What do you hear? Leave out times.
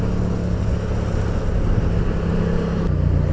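Yamaha MT-07's parallel-twin engine running at a steady cruise over low road and wind noise, heard from the rider's seat.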